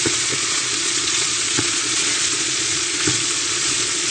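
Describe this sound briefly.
Boiled vegetables sizzling in hot oil in a frying pan as they are stirred: a steady hiss, with a few light irregular clicks of the stirring utensil against the pan.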